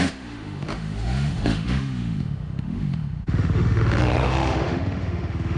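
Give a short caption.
Dirt bike engines revving and shifting, the pitch rising and falling as throttle is opened and closed, across several short clips that change abruptly.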